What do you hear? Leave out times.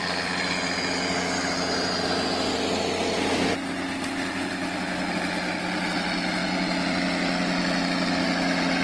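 Massey Ferguson tractor's diesel engine running steadily while it pulls a Tebbe manure spreader that is spreading, growing gradually louder as it comes closer. A high whine falls slowly in pitch and breaks off abruptly a little over half way, after which the engine runs on steadily.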